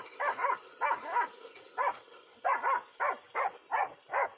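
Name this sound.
dog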